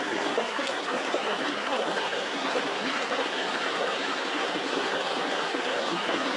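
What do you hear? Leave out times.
Small rocky trout stream running over a shallow riffle: a steady rush of water.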